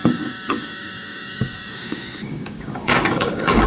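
Small handheld pen-style electric mini drill running with a steady high whine while boring pinholes in a plastic battery shell, with a few light clicks. The whine cuts off a little over halfway through, and a clatter of handling noise follows near the end as the battery is picked up.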